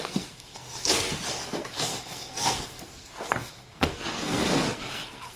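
Irregular scuffing, rustling and knocking from a large boxed refrigerator being gripped and shifted by hand, with a sharper knock a little past three and a half seconds in.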